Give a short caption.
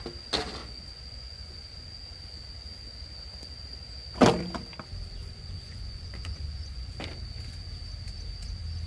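A few sharp knocks.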